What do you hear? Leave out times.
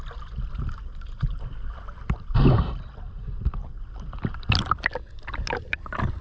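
Underwater sound as picked up by a camera in a waterproof housing: a muffled rumble of water with irregular knocks and thumps, several of them loud.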